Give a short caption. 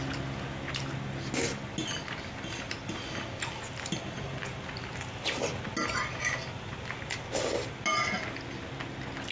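Metal fork clinking and scraping on a plate in irregular strokes.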